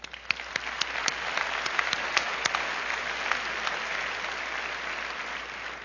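Audience applauding: a crowd of hand claps that builds over the first second, holds steady, and fades out near the end.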